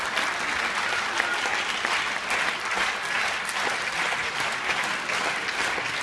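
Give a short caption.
Audience applauding steadily: a dense patter of many hands clapping.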